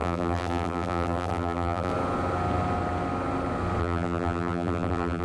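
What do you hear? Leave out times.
Electric motor and propeller of a small RC plane running steadily in flight, a constant whine over wind rush.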